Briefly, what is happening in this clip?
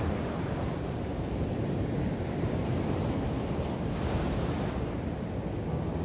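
Ocean surf breaking and washing up a sandy beach: a steady rush of waves that swells and eases gently.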